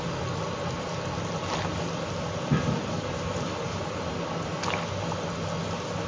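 Pork-bone stock at a rolling boil in a stainless steel pot, bubbling steadily. A brief soft thump comes a little under three seconds in.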